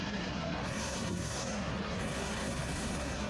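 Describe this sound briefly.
Two EMD GP38-2 diesel switching locomotives with 16-cylinder two-stroke engines running under load as they move a cut of freight cars, with a steady low engine drone and the clatter of the cars.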